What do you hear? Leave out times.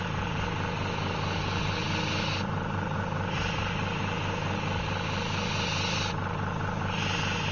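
Small air compressor running with a steady hum while an airbrush hisses in spells.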